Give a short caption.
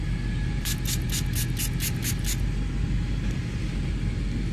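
A steady low machine rumble, like a running motor or engine.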